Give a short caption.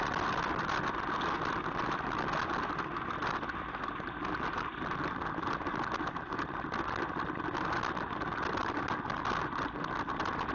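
Mountain bike rolling fast over a stony gravel track, heard through a bike- or rider-mounted camera: a loud, steady rush of tyre and wind noise with constant small knocks and rattles from the rough surface.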